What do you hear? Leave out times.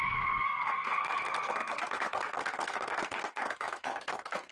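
A car's engine and road noise, fast-forwarded so it sounds high and scratchy.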